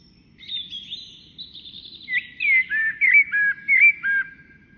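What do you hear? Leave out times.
Songbirds singing: repeated short songs built of rapid trills over a faint background hiss.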